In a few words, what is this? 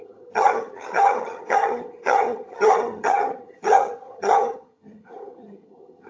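dog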